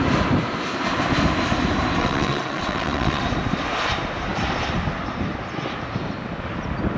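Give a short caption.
Jet airliner engines: a steady roar with a thin high whine.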